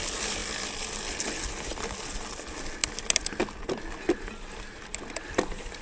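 Mountain bike rolling along a trail littered with dry leaves and twigs: a steady hiss with crackles and sharp clicks, most of them about halfway through.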